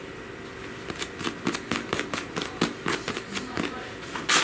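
Hands squeezing and handling a giant foam squishy toy close to the microphone: an irregular run of soft crackles and rustles, with one louder brush near the end.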